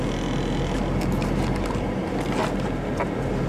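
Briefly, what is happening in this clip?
Steady road and engine rumble inside a moving car's cabin.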